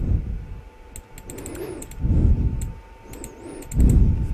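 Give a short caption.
Scattered clicks of a computer mouse and keyboard, in small clusters, with a few soft low thumps and a faint steady electrical hum underneath.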